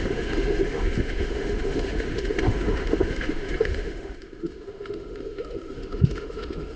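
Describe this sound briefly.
Underwater ambience heard from a submerged camera: a muffled steady watery rush scattered with many faint clicks and crackles.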